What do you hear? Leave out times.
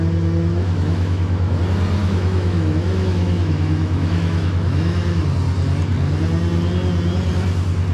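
Wood chipper's engine running steadily at the ground.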